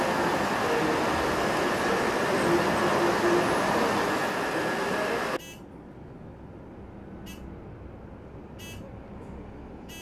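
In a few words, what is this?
traffic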